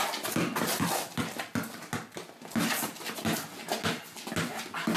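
Basketball dribbled on an indoor court floor: a run of sharp bounces at an uneven pace as the player works for space.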